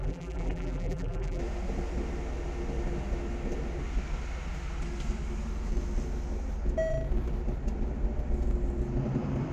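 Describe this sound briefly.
City bus in motion, heard from inside the passenger cabin: steady engine and road rumble.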